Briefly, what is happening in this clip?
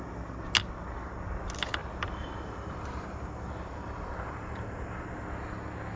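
A steady, low engine-like drone runs throughout.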